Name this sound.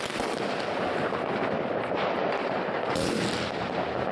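fireworks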